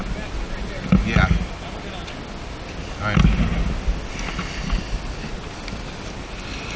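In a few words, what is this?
ski gear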